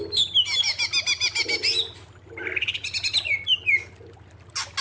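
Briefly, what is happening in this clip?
Greater green leafbird (cucak ijo) singing loudly.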